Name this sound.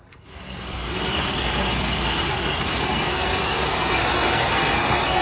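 vacuum cleaner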